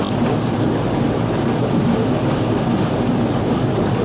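Steady low rumble and rushing water noise of a steamboat under way, heard from inside its cabin.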